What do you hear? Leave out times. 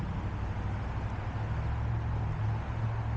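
Steady road-traffic noise.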